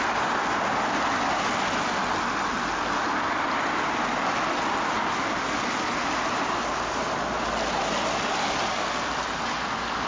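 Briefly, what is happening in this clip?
Road traffic passing on a wet road, a steady rushing hiss of tyres and engines.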